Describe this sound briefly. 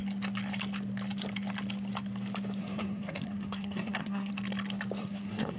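Dog eating soft rice, beans and chicken from a bowl.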